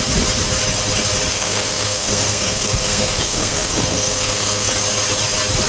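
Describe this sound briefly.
Loud, steady hiss with a faint steady hum beneath it.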